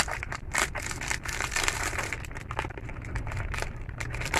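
Clear plastic wrapping on a chain strap crinkling in the hands, a faint run of irregular small crackles.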